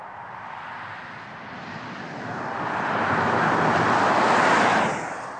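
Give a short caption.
Audi Q7 e-tron plug-in hybrid SUV driving past close by.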